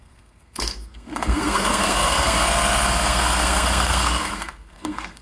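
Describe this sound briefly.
Vintage Singer 401A sewing machine stitching a decorative pattern.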